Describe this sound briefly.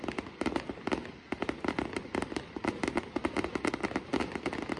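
Fireworks display: a loud, dense barrage of crackling and popping bursts that goes on almost without a break.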